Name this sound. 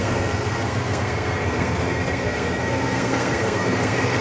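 diesel locomotive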